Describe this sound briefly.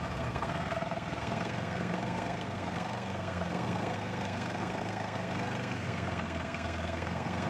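Arctic Cat Prowler 700 XTX utility vehicle's single-cylinder engine idling steadily while a heavy axle is lowered from a chain hoist.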